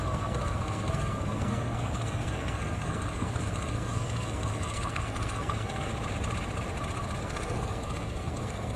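Diesel locomotive running slowly along the track: a steady low engine drone with a thin high whine over it, the drone easing slightly after about six seconds.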